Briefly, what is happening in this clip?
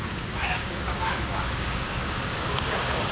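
Honda NC750X motorcycle's parallel-twin engine running at low speed along with street traffic noise, a steady low rumble throughout.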